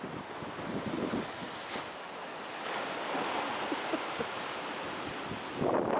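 Sea surf washing and breaking against a rocky shore ledge, with wind buffeting the microphone; a bigger surge of water comes about five and a half seconds in.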